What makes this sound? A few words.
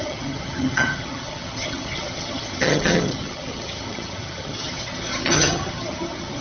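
clatter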